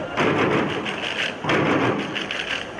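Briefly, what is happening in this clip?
Many dancers beating out a fast, even rhythm in unison with hand claps and slaps on their bodies.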